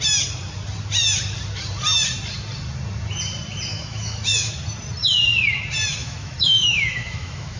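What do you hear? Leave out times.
A series of short, high-pitched animal calls.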